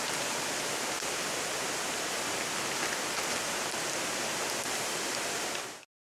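Wood fire crackling in a small campfire grill, with one sharp pop about a second in and lighter snaps later, over the steady rush of flowing river water. The sound cuts to silence near the end.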